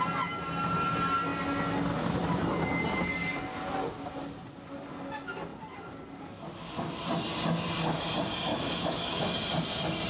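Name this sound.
steam train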